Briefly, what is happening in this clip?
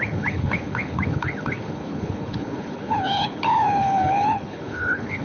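Pet ringneck parrot vocalizing: drawn-out whistled calls.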